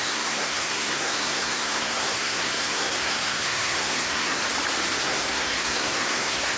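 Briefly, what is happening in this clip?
Small waterfall running down a steep rock face: a steady, even hiss of falling water.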